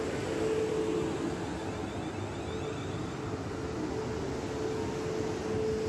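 South Western Railway Class 450 Desiro electric multiple unit pulling into the platform close by, its wheels and running gear making a steady rumble with a humming tone over it.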